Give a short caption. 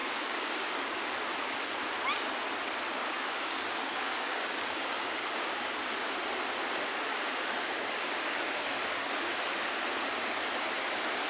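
Steady rush of running water.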